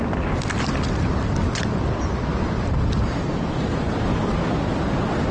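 Wind buffeting the microphone over the steady wash of surf, with a few short clicks about a half and one and a half seconds in.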